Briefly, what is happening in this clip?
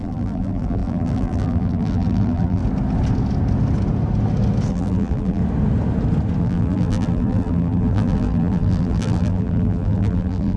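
Mitsubishi Pajero's 2.5-litre 4D56 turbo-diesel engine driven hard in low-range four-wheel drive, heard from inside the cab, with tyre rumble and stone clicks from the gravel road.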